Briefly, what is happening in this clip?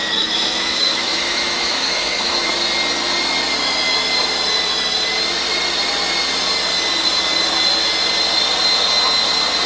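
Small electric coaxial RC helicopter spooling up.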